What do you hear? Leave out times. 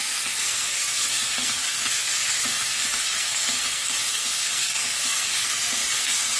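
Marinated thin-sliced pork hitting hot oil with garlic and ginger in a frying pan.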